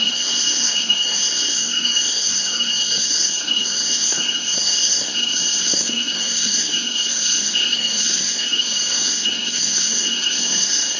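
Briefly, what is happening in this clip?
Insect chorus, such as tropical cicadas: a shrill, continuous high-pitched drone that pulses in a slow, even rhythm over a steady high tone. A few faint rustles or clicks come through now and then.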